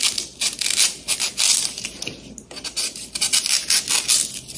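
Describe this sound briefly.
A knife slicing along a green banana leaf stalk as the fibrous flaps are cut and torn loose: a run of short, crisp cutting and tearing sounds coming in irregular clusters.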